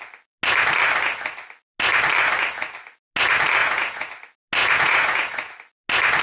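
Audience applause, chopped into short repeating pieces about every second and a half, each starting abruptly, fading, and broken by a brief silence.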